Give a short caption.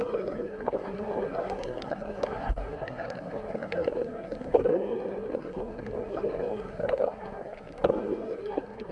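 Muffled underwater sound picked up by a camera underwater: bubbling and water movement over a steady low hum, with scattered clicks and knocks.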